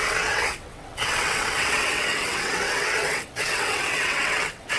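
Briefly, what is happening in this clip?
Aerosol can of blue gloss spray paint spraying in long steady hisses, broken by about eight short pauses as the nozzle is let go and pressed again.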